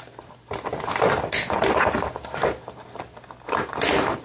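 Wire cutters snipping through clear plastic packaging ties, with two sharp snips, about one and a half seconds in and near the end, and crinkling of the plastic packaging between them.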